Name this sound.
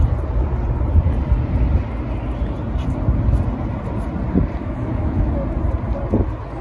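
wind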